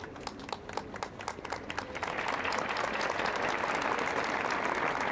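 Audience applause: scattered claps at first, swelling into full, steady applause about two seconds in.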